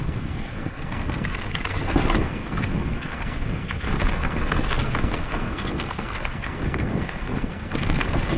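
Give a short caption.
Specialized Kenevo electric mountain bike descending a rough dirt trail at speed.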